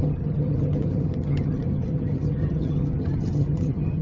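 Steady cabin noise heard from inside an Airbus A320 on final approach with flaps extended: a low rumble of engines and airflow with a steady mid-pitched hum running through it.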